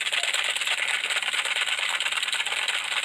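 Ice cubes rattling inside a plastic shaker bottle of chocolate milkshake, shaken hard by hand: a dense, fast rattle that pauses briefly near the start, resumes, and stops just before the end.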